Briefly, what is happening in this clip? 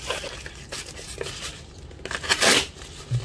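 A yellow padded mailer being torn open by hand: paper tearing and crinkling, with scattered sharp clicks and a couple of dull thuds as the package and the box inside are handled.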